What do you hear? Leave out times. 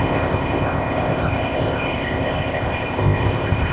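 Air Tractor AT-402B's turboprop engine and propeller running as the plane taxis: a low propeller drone under a steady high turbine whine.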